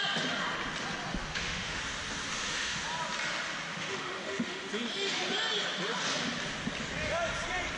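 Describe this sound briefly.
Ice hockey game sound in an indoor rink: spectators talking and calling out, over a steady noisy bed with scattered sharp clacks of sticks and puck.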